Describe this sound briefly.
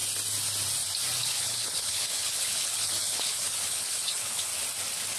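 Peanut rempeyek batter frying in hot oil in a wok: a steady, dense sizzle that starts suddenly as the batter goes into the oil.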